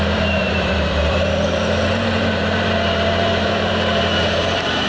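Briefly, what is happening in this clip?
Challenger MT865C rubber-tracked tractor's Caterpillar C18 six-cylinder diesel running steadily under ploughing load, a constant low drone.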